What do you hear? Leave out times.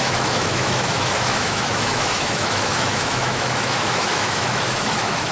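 Heavy rain pouring steadily, a dense even hiss that swells now and then.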